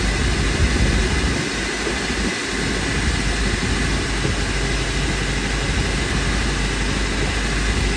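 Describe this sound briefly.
Honda Element's 2.4-litre four-cylinder engine idling steadily.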